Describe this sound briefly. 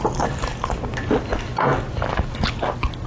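Close-up mouth sounds of biting and chewing crispy breaded fried chicken.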